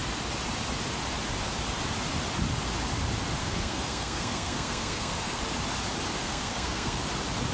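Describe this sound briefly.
FlowRider surf simulator's pumped sheet of water rushing steadily up and over the ride surface, a constant even rush.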